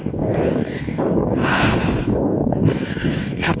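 Wind buffeting the camera's microphone: a loud, uneven low rumble with gusty swells in the hiss above it.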